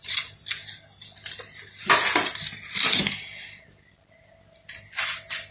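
Scattered rustling and light clatter of cookie dough and baking parchment being handled on a metal baking tray, with short quiet gaps; the loudest rustle comes about two and a half seconds in.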